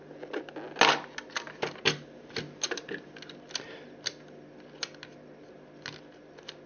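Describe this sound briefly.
Irregular clicks and knocks of a plastic blood pressure monitor case and its circuit board and parts being handled and fitted back together.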